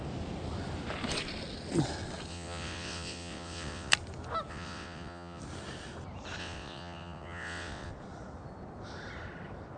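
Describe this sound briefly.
Geese honking now and then over a steady outdoor background.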